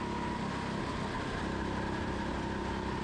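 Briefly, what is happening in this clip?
Sodi rental go-kart's engine running at speed, heard from the driver's seat, its pitch climbing and sagging several times as the throttle is opened and eased around the track.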